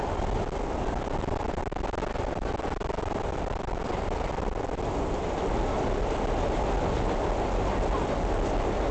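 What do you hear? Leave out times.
Vintage IND R1/R9 subway train heard from inside a car while running.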